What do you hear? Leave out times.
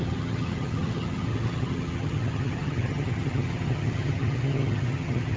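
Steady low mechanical hum, even and unchanging throughout.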